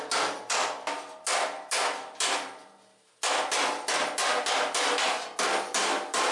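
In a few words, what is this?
angle grinder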